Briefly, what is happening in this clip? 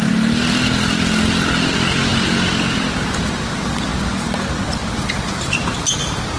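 Steady low rumble of nearby road traffic.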